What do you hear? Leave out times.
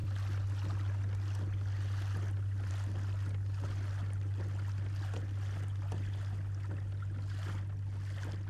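Water swishing and lapping along the hull of a pedal-drive kayak under way on calm sea.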